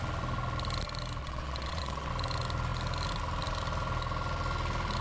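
Boat engine running steadily with a low hum and a constant whine, over water wash. Short bursts of light ticking come and go from the baitcasting reel as the hooked fish is reeled in, with a single knock about a second in.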